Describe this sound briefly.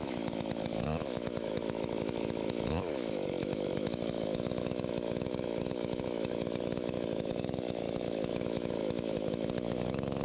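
Two-stroke chainsaw running at high revs, cutting into a tree.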